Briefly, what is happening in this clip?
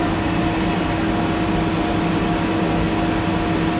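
Steady machine hum with a few fixed tones, unchanging throughout, from the powered-up Hyundai Wia HD2200Y CNC turning centre.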